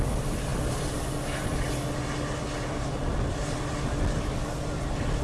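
Diesel-hauled passenger train running, heard from on board: the locomotive's diesel engine drones with a steady low hum over continuous running noise from the train.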